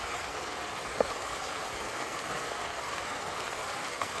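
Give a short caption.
A dense shoal of farmed pond fish splashing and thrashing at the surface while feeding on thrown feed, a steady rain-like patter of water, with a few sharp ticks.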